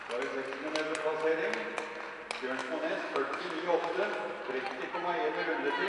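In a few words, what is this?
man's voice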